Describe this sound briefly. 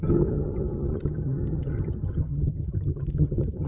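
Underwater sound of a diver swimming with a first-person camera: a steady low rumble of moving water with scattered clicks, knocks and gurgles.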